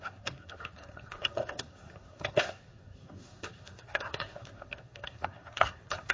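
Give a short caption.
Irregular plastic clicks and knocks from cable plugs being pulled out of the back of an Asus RT-AC87 router and handled.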